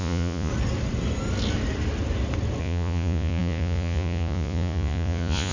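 Baggage claim hall ambience: a steady low hum and rumble from running baggage carousels and building machinery, with a few faint clicks.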